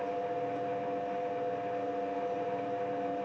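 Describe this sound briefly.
HBM 250 Vario benchtop metal lathe running steadily with the leadscrew power feed engaged for threading, driving the carriage along the bed. It makes an even two-note whine over the hum of the motor and gear train.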